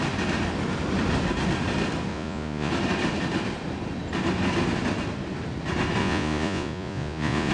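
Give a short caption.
Freight cars of a mixed freight train rolling past at close range, loud and steady, with wheels clicking over the rail joints in a repeating rhythm.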